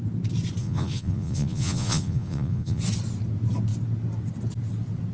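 Graphite pencil sketching on a sheet of paper: faint, irregular scratching strokes, with one sharper stroke a little past one and a half seconds in, over a low steady hum.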